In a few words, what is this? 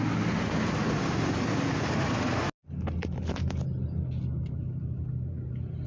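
car engine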